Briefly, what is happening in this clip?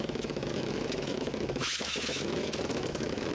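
Two Beyblade Burst spinning tops launched into a clear plastic stadium, whirring and scraping steadily as they spin and move around its floor.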